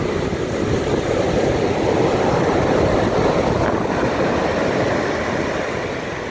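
Heavy hurricane-driven surf: big waves breaking and foam rushing up the beach in a steady wash of noise that eases a little near the end.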